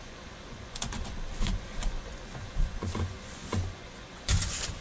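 Knife slitting the seal on a sealed trading-card box and the box being handled: scattered scrapes, rustles and light taps, with one sharp click near the end.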